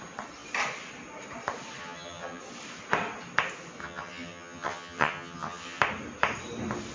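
Oil pastel stick scratching and tapping on paper in short, quick strokes, a dozen or so, irregularly spaced and faint: small grass blades being flicked in.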